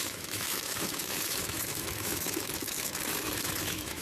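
Thin plastic packaging, a clear poly packet and a plastic bag, crinkling and rustling irregularly as it is handled and opened by hand.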